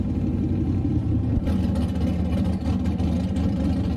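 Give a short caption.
Engines of drag-race cars running at low speed as they drive slowly past towing small trailers, a steady low rumble.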